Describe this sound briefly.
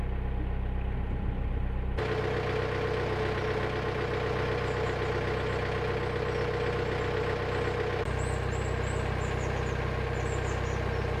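Narrowboat engine running steadily while cruising.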